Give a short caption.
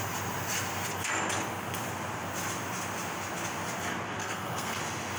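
Fiber laser cutting machine working through sheet metal.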